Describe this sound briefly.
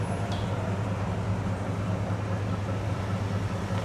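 Late-1940s Ford convertible rolling slowly past at low speed, its engine running low and steady, mixed with the even sound of street traffic.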